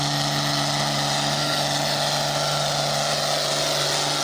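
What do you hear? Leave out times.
1998 White farm tractor's diesel engine running at full throttle under load, pulling the weight sled.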